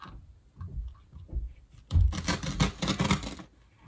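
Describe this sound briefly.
Handling noise of crafting: soft knocks and rustling.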